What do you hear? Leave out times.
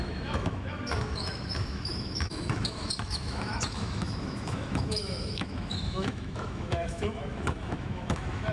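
A basketball dribbled on a hardwood gym floor, with many sharp bounces throughout, mixed with short high sneaker squeaks from players moving on the court.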